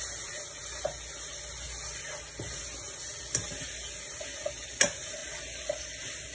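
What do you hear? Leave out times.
A spoon stirring chicken curry in a cooking pot.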